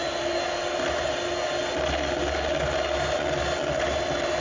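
Electric hand mixer running steadily, its beaters creaming butter, cream cheese and icing sugar into frosting in a steel bowl.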